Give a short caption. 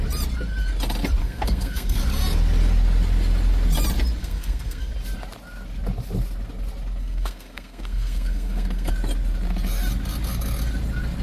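Inside a vehicle's cabin, heard while driving slowly over a rough dirt track: a steady low engine-and-road rumble with scattered knocks and rattles from the body jolting over bumps.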